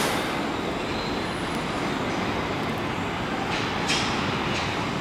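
R127 subway garbage train running through the station tunnel without stopping: a steady rumble of wheels on rail, with a brief hiss about four seconds in.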